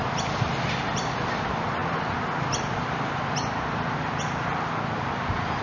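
A bird calling with a short, high, falling chirp, repeated about once a second over a steady background hiss, falling silent about four and a half seconds in.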